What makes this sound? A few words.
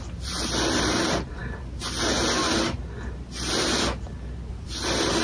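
breath blowing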